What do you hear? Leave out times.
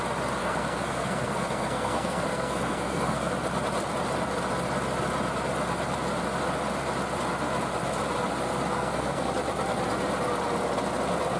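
Landini 8860 tractor's four-cylinder Perkins diesel running steadily under load, with its rear rotary tiller churning through dry stubble soil.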